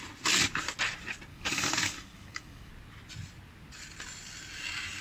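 A sharp chef's knife slicing through sheets of paper: two short rasping cuts, about half a second and two seconds in, going through cleanly without snagging, a test of the edge's sharpness.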